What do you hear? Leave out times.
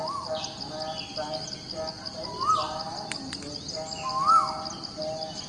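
Nature ambience.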